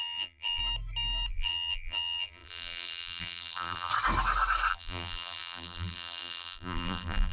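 An alarm beeping in short evenly spaced pulses for the first two and a half seconds, then toothbrush scrubbing on teeth, a dense hiss lasting about four seconds and the loudest part, then a clock ticking near the end.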